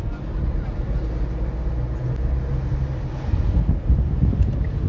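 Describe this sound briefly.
Steady low rumble of a car driving through city streets, its road and engine noise rising and falling with the traffic.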